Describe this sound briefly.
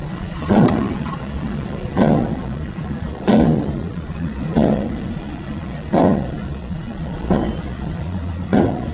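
UD Trucks dump truck's diesel engine running as it pulls away with its tipper bed partly raised.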